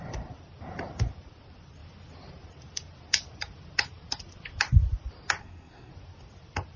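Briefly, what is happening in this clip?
Plastic parts of a Bandai MGSD Freedom Gundam model kit being handled and pressed together, giving sharp little clicks and snaps.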